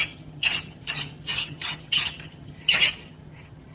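Aerosol spray paint can hissing in a run of short bursts, about seven quick sprays two or three a second, with a brief pause near the end.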